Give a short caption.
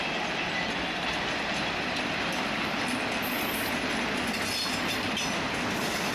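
A Class 56 diesel locomotive hauling a long train of hopper wagons past, growing steadily louder as it comes close.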